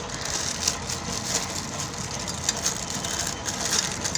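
Plastic packaging rustling and crinkling as it is handled and opened, small irregular crackles over a steady background hiss.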